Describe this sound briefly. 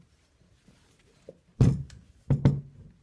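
Handling of a metal lathe height support and its fittings: scattered knocks and clunks of metal parts being set down and fitted together, with a few short stretches of scraping or sliding.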